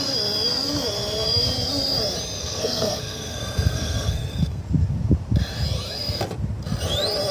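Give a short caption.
Brushless motor and gear drivetrain of an RC rock crawler whining as it crawls over boulders, its pitch rising and falling with the throttle, with scattered knocks of tyres and chassis on rock.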